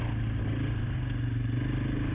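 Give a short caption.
ATV engine running continuously under way.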